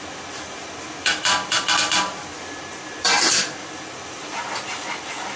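A steel bowl clinking against a cooking pan about five times in quick succession, then one short clatter about a second later.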